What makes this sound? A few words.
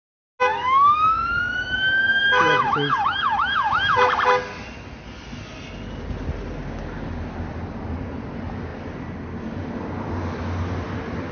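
siren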